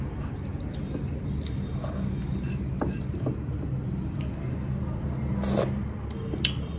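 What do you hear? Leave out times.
Close-up eating sounds: rice and dal squished by fingers on a plate and food chewed, heard as scattered soft wet clicks and smacks over a low steady hum.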